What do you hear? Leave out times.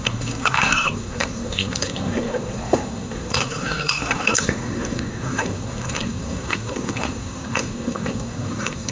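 Close-miked chewing of a tender fried meat chop dipped in soy sauce, with many small wet mouth clicks.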